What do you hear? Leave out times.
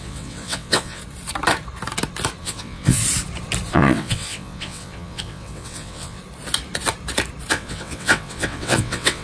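A tarot deck being shuffled by hand, overhand: an irregular patter of cards sliding and slapping against each other.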